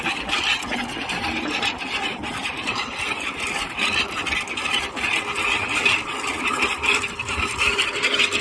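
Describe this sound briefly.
Massey Ferguson 9500 Smart tractor's diesel engine running steadily under load while it pulls a chain trencher cutting a pipeline trench, with a constant clattering rattle from the digging chain and soil.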